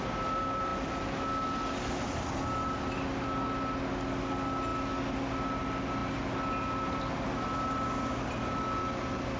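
A construction machine's warning beeper sounding steadily, about one beep a second, over an engine running.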